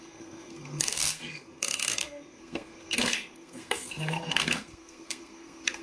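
Steel pliers and a screwdriver clinking and scraping against a small threaded metal part of a buttonhole machine's knife assembly as it is worked open, in four or five short bursts with sharp clicks, about a second apart. A steady faint hum runs underneath.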